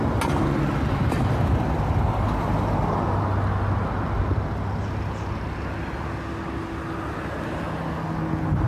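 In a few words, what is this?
engine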